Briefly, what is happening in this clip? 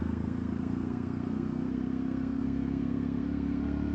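Yamaha R15 V3 motorcycle's single-cylinder engine running at low revs in slow traffic.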